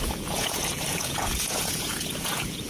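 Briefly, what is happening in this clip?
Hands squelching and sloshing in wet mud and shallow water, with scattered small splashes and clicks.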